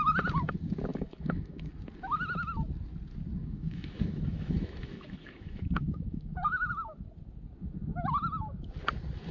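A common loon calling four times, short quavering tremolo calls that rise and fall, over the low wash of a packraft paddle in the water and wind on the microphone.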